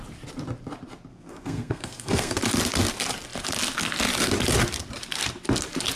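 A cardboard mailing box being opened by hand: a clear plastic bag and the box's cardboard flaps crinkling and rustling. It is light handling at first, then dense, steady crinkling from about two seconds in.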